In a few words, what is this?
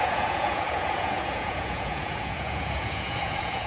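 freight train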